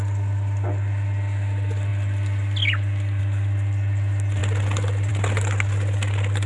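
Pet budgerigars chirping softly now and then, one a quick falling chirp about two and a half seconds in, with scattered faint clicks in the second half, over a steady low hum.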